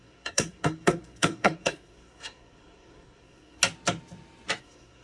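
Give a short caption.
Sharp, irregular clicks and knocks of metal hand tools (water-pump pliers among them) against a dialysis machine's blood pump cabinet as its screws are worked on. They come often in quick pairs or short runs, with a steady low hum underneath.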